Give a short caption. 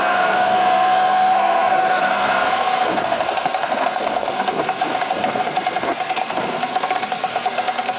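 Vespa PX scooter's two-stroke single-cylinder engine under way.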